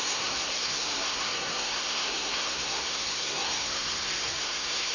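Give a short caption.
A 1995 Haas VF-3 CNC mill's spindle and end mill cutting a metal block, a steady run of cutting noise with a hiss from the coolant spray nozzle aimed at the cut.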